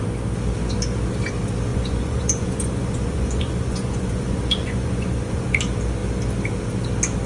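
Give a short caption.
A cat lapping water from a stainless steel bowl: faint, irregular wet clicks and drips over a steady low hum.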